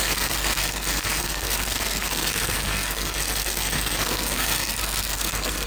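Clear plastic bag crinkling and rustling as hands squeeze and knead spice-coated chicken pieces inside it. It is a continuous, irregular crackle that cuts off near the end.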